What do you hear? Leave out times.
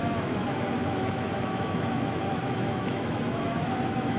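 Steady running hum of a passenger train standing at a station platform, with a thin whine that wavers in pitch and a few faint knocks.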